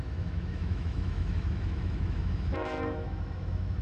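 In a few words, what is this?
train horn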